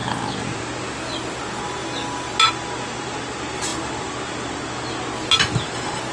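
Metal spoon clinking against ceramic bowls while soup is spooned from a serving bowl into a small bowl: several sharp, separate clinks a second or so apart.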